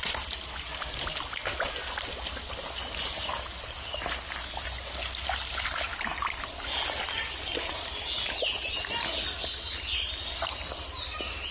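Hands squelching and slapping through thick wet mud and shallow water, with many short sharp splats and a trickle of water.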